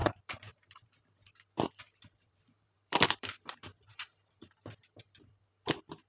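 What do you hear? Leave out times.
Handfuls of fresh cherries being taken from a plastic bowl and dropped into another bowl: an irregular string of light knocks and clatters, a few of them sharp.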